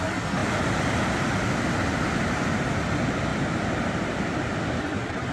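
Surf breaking and washing up a sandy beach, a steady rushing noise, with wind rumbling on the microphone.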